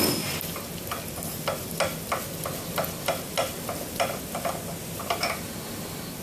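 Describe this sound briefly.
Wrench work on a stainless steel pump's check-valve fitting.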